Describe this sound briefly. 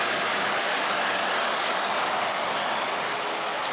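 Heavy trucks driving slowly past close by: diesel engines running over steady tyre and road noise.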